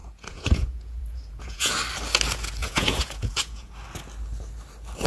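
Paperback book pages rustling and crinkling as a page is turned and the book is handled, with a few small knocks. The rustle is loudest from about two to three and a half seconds in.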